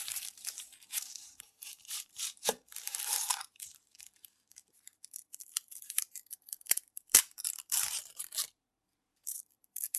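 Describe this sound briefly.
Chef's knife on a wooden cutting board working an onion. First comes crackling and rustling of the dry, papery onion skin as the onion is halved and peeled, with scattered knife clicks.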